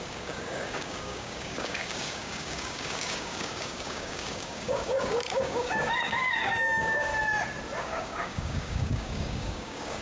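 A rooster crowing once, starting about five seconds in and lasting nearly three seconds, ending in a long held note.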